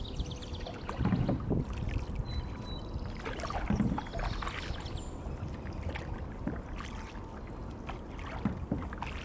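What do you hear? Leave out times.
Canoe paddle strokes on calm water.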